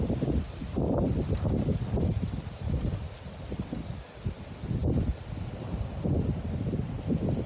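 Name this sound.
wind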